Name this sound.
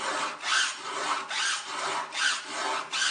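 chainsaw file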